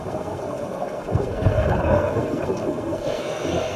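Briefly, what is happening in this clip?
Underwater sound from a scuba diver's camera.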